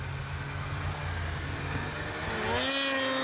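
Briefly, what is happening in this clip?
Snowmobile engines running over snow.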